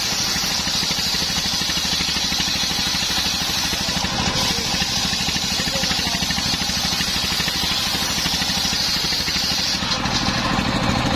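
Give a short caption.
Stationary diesel engine running steadily, driving a large circular saw blade by belt as it rips coconut palm (glugu) wood.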